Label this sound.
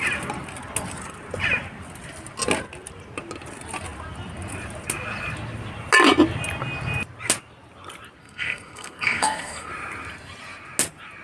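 eggs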